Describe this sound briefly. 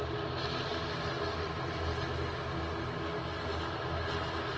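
Twin-turboprop airliner's engines and propellers running at high power as the aircraft rolls along the runway: a steady, loud drone made of many even tones.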